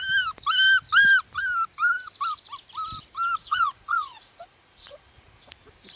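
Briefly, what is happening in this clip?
Border collie puppies whimpering and yipping now and then.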